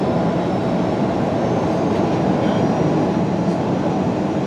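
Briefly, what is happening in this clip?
Airbus A330-200 cabin noise through landing.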